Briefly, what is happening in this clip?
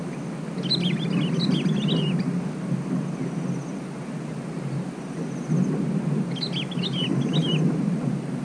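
Bulbuls calling.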